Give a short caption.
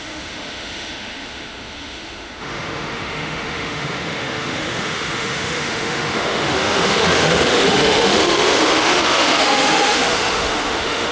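Traffic on a wet street.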